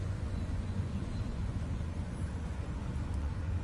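Steady low mechanical rumble, even and unbroken, with no distinct knocks or clicks.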